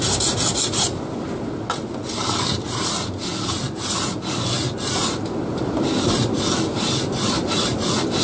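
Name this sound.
knife sharpening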